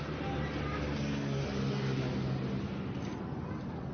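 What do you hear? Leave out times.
Potato fries frying in oil in a stainless-steel deep fryer as tongs stir them.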